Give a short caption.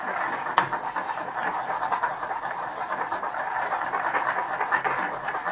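Stone pestle worked rapidly against a stone mortar through hand sanitizer gel: a continuous fast grinding scrape of rock on rock.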